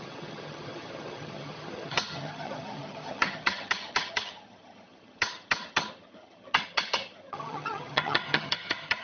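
Hammer striking wood in quick runs of sharp blows, a single blow first and then bursts of several, coming fastest near the end.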